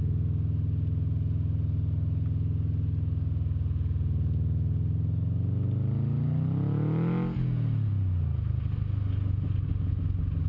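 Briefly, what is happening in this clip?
Subaru Liberty RS Turbo's EJ20 turbocharged flat-four heard right at the tailpipe of its 3-inch Hi-Tech aftermarket exhaust.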